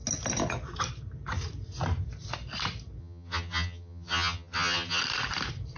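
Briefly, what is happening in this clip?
Metal parts and hand tools being handled on a workbench.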